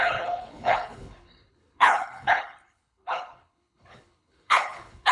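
French bulldog barking: about eight short barks with brief gaps between them, several coming in quick pairs.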